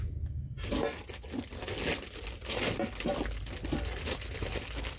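Plastic packaging rustling and crinkling, with light clinks and knocks of a glass lid as a kitchen container is handled and opened. One sharper knock comes about a second in.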